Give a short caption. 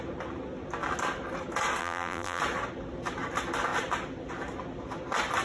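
Steel chain links clinking and scraping against a steel sheet as they are nudged into shape by hand, in irregular bursts of small metallic rattles, over a steady low hum.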